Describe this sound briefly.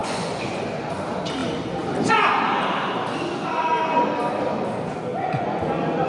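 Table tennis ball clicking on paddles and the table in quick rallies, over steady chatter in a large, echoing hall.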